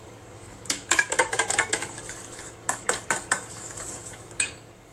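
Metal spoon clinking and scraping against a stainless steel bowl as thick yogurt is stirred: a quick run of clinks about a second in, a few more around three seconds, and one last clink near the end.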